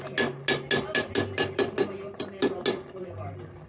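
Metal spoon knocking against the side of a metal cooking pot in a quick, even run of about five clinks a second, stopping after about three seconds.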